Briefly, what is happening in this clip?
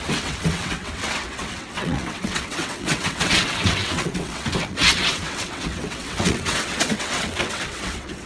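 Pit bull-type puppies scrabbling at a plywood pen wall: claws scratching and knocking on the wood in irregular strokes, with small animal noises now and then.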